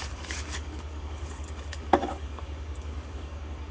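Prop paper bills rustling and a clear plastic binder pocket crinkling as the cash is slid in and handled, with one brief knock about two seconds in. A low steady hum runs underneath.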